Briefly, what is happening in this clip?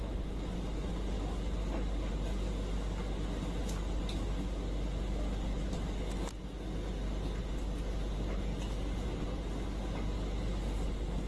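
Steady rumble of a passenger train carriage running, heard from inside the carriage as the train pulls out of a station, with a few sharp clicks along the way.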